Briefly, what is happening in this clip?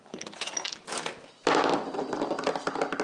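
Hands rummaging among objects on a cluttered desk.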